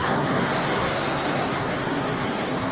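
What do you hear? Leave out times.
Brown floodwater rushing and churning over the spillway of an old dam reservoir that is overflowing.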